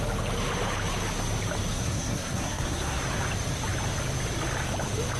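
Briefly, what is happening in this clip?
Riverside outdoor ambience: a steady low rumble and hiss, with faint scattered light ticks.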